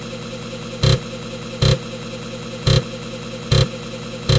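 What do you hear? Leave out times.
Emulated floppy disk drive noises.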